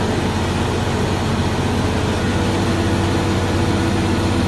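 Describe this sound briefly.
Truck crane's diesel engine running steadily, driving the hydraulics as the hook is hoisted up toward the boom tip.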